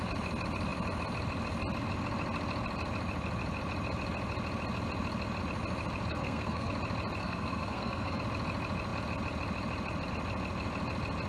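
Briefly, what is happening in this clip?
Scania R420 truck's six-cylinder diesel engine running steadily while its truck-mounted hydraulic crane is worked, with a steady high whine over the engine.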